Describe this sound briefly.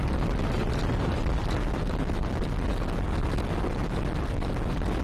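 Steady, loud wind noise on the microphone of a camera riding on a moving motorcycle, mixed with the rush of the ride at road speed.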